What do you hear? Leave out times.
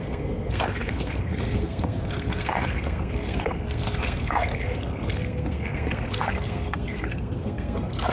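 Wooden country boat being rowed with long bamboo oars.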